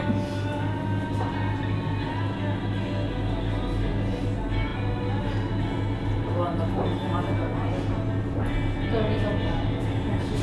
Kaffeebar, Dolce, Süsses, Amaretti, Café lungo, Panforte, Grappa